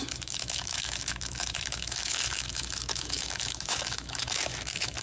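2021 Panini Prizm football hanger box being pried open by hand: a run of quick cardboard crinkling, crackling and tearing as the flaps are worked loose.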